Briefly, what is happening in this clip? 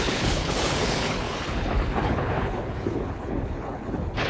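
Thunder rumbling through a storm.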